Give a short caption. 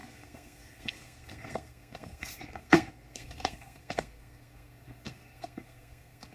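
A French bulldog gnawing at the cap of a plastic PET water bottle: irregular sharp clicks and crackles of plastic under its teeth.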